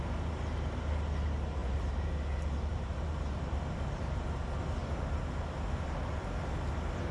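Steady low rumble of road traffic, with no distinct events standing out.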